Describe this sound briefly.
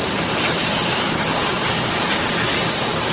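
Compressed-air gravity-feed paint spray gun hissing steadily as it sprays.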